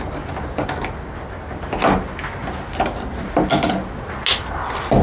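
A few separate light clicks and knocks as small tools and plastic plumbing fittings are handled on a wooden floor. The last two, near the end, are heavier knocks.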